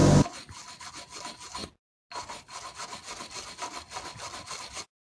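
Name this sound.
grinder, wire brush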